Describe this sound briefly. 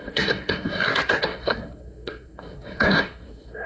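Hard plastic toy playset pieces being handled: a quick run of clicks and knocks.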